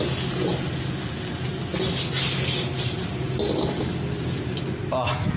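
Steamed crab pieces tossed and stirred in a wok over a gas wok burner, dry-roasting: several sharp metal clanks and scrapes from the wok and utensil, over a steady low hum.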